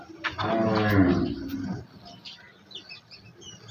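A cow mooing once: a single low call of about a second and a half, starting about half a second in.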